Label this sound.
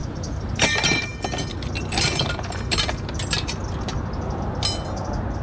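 metal parts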